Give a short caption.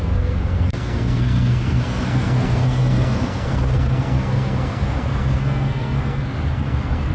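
Street traffic.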